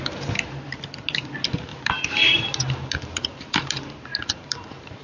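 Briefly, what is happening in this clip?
Irregular, quiet clicking of computer keys as code is typed and pasted.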